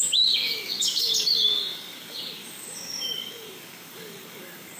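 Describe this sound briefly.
Several wild birds singing and chirping together in quick, high, overlapping phrases, with a few fast falling whistles.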